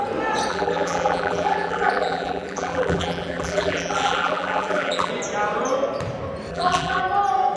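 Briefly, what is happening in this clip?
Basketball game in play in an echoing gymnasium: a basketball bouncing on the hardwood court, with crowd and player voices talking and calling out throughout.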